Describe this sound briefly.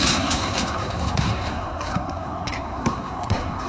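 Basketball bouncing on an asphalt driveway: a handful of separate sharp bounces.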